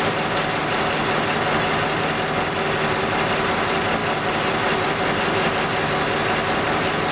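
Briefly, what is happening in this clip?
Diesel engine of an LDH1360 diesel-hydraulic shunting locomotive running steadily, with an even, unchanging drone as the locomotive moves slowly.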